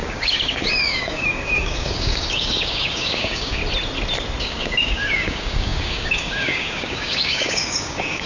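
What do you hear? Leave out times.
Several birds singing in woodland, a steady mix of short chirps and trills.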